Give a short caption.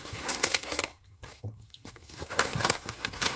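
260 latex modelling balloons rubbing and squeaking against each other and against the hands as one balloon's nozzle is wrapped around a twist in another. A busy run of small rubbing sounds and squeaks.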